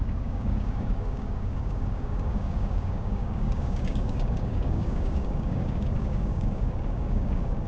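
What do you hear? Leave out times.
Steady engine and road noise inside the cab of a loaded tractor-trailer truck driving along.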